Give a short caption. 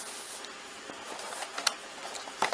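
A cardboard product box being opened and the packaging handled.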